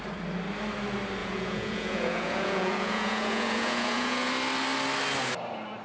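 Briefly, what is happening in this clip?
Peugeot 106 race car's 1600 four-cylinder engine revving hard on a hill-climb course. Its pitch climbs through the gears and drops sharply at the shifts and braking points, heard in several short passes cut together.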